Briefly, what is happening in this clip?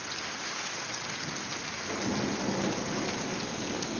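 Heavy rain falling steadily in a thunderstorm.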